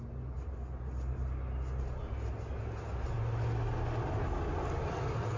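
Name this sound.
traffic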